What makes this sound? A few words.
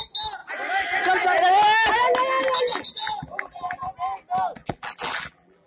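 crowd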